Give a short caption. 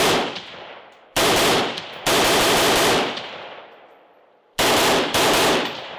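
AR-15-style rifle fired semi-automatically: a string of very loud shots in groups, single shots, quick pairs and rapid runs, each ringing out with a long echo.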